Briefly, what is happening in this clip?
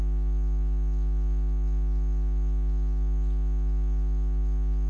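Steady electrical mains hum with many overtones, at an unchanging level.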